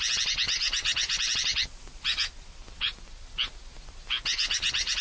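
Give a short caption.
Sooty-headed bulbuls calling in a dense, busy chorus of chirps and squawks, a bird-lure recording.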